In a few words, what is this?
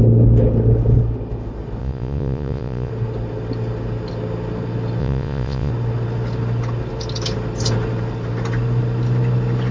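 jeep engine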